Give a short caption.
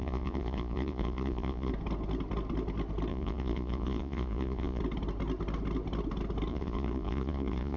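2015 C7 Corvette's 6.2-litre LT1 V8 with a Texas Speed Stage 2 camshaft, idling steadily through its quad-tip exhaust with a pulsing beat.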